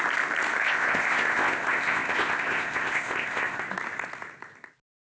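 Audience applauding, many hands clapping at once; the applause tails off and cuts to silence a little after four and a half seconds in.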